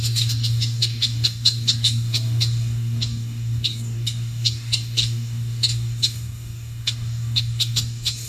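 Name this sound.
red-winged blackbird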